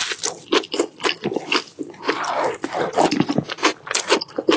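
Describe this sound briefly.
A person biting and chewing a crunchy burger close to the microphone: repeated irregular crisp crunches and chewing in clusters.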